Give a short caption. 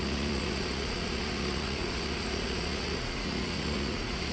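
Small single-cylinder engine of a 1000W inverter generator running with its cover off.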